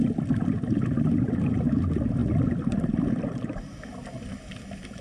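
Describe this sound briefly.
Scuba diver breathing through a regulator, heard underwater.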